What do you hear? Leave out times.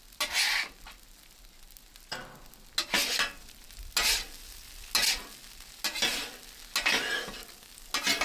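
Steel griddle scraper and spatula scraping across a flat-top griddle, turning and mixing fried rice in a dozen or so short strokes at uneven intervals, with sizzling from the rice on the hot steel.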